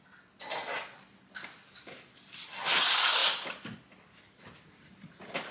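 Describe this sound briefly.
Knocks and clatter of things being handled in a kitchen.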